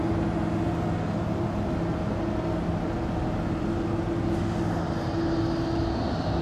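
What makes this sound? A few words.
excavator engine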